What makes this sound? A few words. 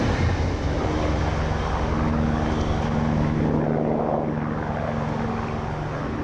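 train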